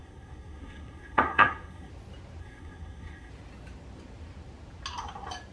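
A utensil clanking twice against a frying pan, about a quarter second apart, then lighter clinks near the end.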